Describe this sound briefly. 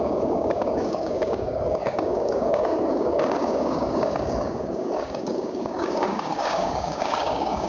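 Skateboard wheels rolling steadily over a concrete sidewalk, a continuous rumble with light clicks as the wheels cross pavement joints and grit.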